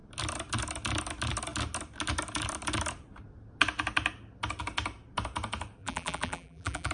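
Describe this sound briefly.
Typing test on a mechanical keyboard with clicky Kailh BOX Jade switches, in a BBOX60 case with MT3 keycaps.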